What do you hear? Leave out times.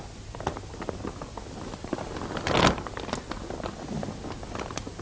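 Large clear plastic bag crinkling and rustling as people move about inside it: irregular crackles.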